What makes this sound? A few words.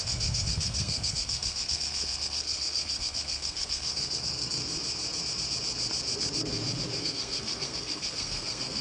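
cicadas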